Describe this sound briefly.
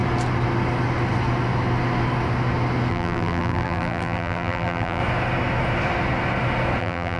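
A steady low mechanical hum from a running motor.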